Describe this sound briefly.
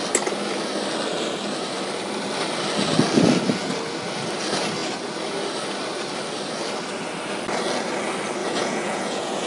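Handheld butane torch on a gas canister burning with a steady hissing rush as its flame scorches the pine frame.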